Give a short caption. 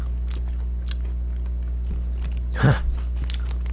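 Soft crunching and chewing of a crunchy Pepero biscuit stick.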